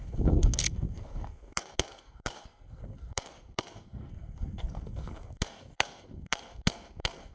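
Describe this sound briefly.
Rapid pistol shots from a Walther Q5 Steel Frame, fired in quick strings, often in pairs, throughout.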